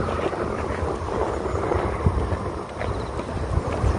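Footsteps of a person and a small dog walking over grass and paving stones, a few light ticks among them, over a steady outdoor background noise.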